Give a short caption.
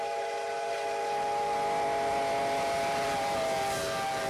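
Steam locomotive working hard, its exhaust chuffing and hissing.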